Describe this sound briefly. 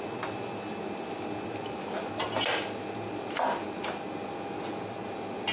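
A kitchen knife knocking sharply on a cutting board while lettuce is trimmed: a few faint clicks.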